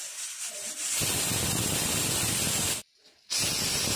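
Stovetop pressure cooker venting steam from its weight valve: a steady, loud hiss with no whistle tone, building up about a second in. It cuts out for about half a second near the three-second mark, then resumes.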